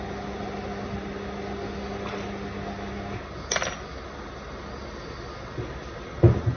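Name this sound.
machine hum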